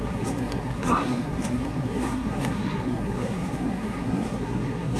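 Pencil scratching on sketchbook paper in short drawing strokes, over a steady low background hum.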